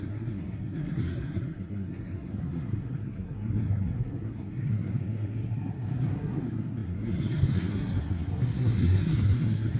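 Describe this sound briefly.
Double-stack container train's well cars rolling past on the mainline.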